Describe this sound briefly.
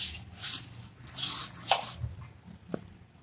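Hands rubbing and kneading crumbly maida dough for mathri against a steel bowl: irregular bursts of gritty rustling and scraping.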